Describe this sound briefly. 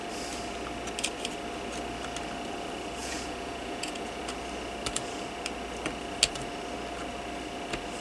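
Scattered light clicks and taps of a plastic fan blade and its retaining clip being handled and pressed onto the motor shaft, over a steady faint hum.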